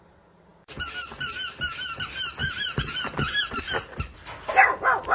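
A rapid run of high-pitched squeaks, about five a second, starting about half a second in, with small clicks among them, then three louder squeaks that fall in pitch near the end.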